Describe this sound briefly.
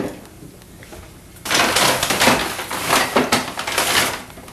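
Irregular knocks, clinks and rustling of household objects being handled, with a few longer scraping or rustling bursts.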